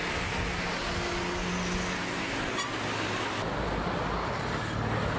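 Steady road traffic noise from passing motor vehicles: engines and tyres on a busy street, with the low hum of a nearby engine.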